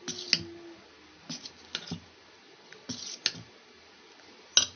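A spoon stirring thick dosa batter in a stainless steel bowl, knocking and scraping against the bowl's side in a series of short, separate clicks. One knock near the start briefly rings.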